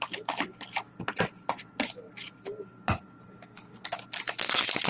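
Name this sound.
card pack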